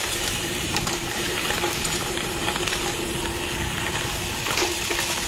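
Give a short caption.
Mountain bike riding down a dirt forest trail: tyres crunching over dirt, leaves and stones, and the bike rattling over the bumps, with a steady rush of noise from riding speed.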